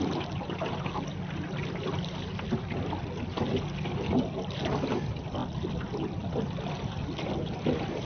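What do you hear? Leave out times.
Water slapping and lapping against the hull of a moving aluminum boat in irregular splashes, over a small boat motor's steady low hum.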